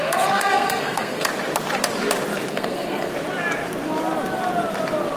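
About ten quick, evenly spaced handclaps close by, roughly three to four a second, stopping about two and a half seconds in, over the murmur and chatter of an arena crowd between points.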